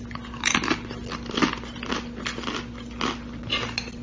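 Crunching and chewing of a crisp fried tostada shell in the mouth: faint, irregular crunches, about one every half second.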